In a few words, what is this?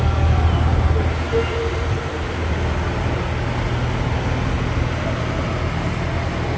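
car engine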